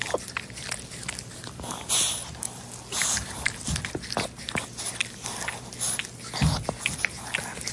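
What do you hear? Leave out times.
Mother dog licking and chewing at the emerging amniotic sac while whelping.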